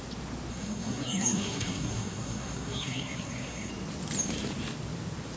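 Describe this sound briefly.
Small birds chirping several times with short, high, falling notes, over a steady rustle and a few sharp crackles of two people's footsteps on the dry forest floor.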